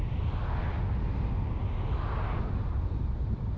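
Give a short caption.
A car driving along the road: steady wind buffeting on the car-mounted microphone over a deep road and tyre rumble.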